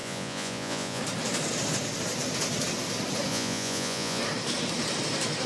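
Train running at speed, heard from inside a passenger carriage: a steady rumble of wheels on the rails, growing louder over the first second or two.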